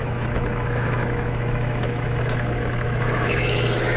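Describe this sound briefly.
Timken extreme-pressure lubricant tester running with a steady motor hum, a ball bearing pressed against its spinning race coated in lithium grease.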